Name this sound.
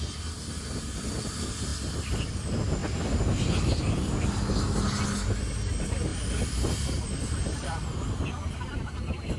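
boat engine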